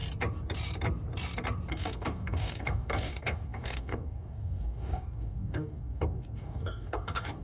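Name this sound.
ratchet wrench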